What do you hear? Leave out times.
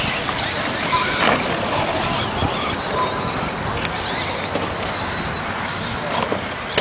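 Radio-controlled short course trucks racing on dirt: electric motors whining up and down in pitch as they accelerate and brake, with several sharp knocks from the trucks landing and hitting the track.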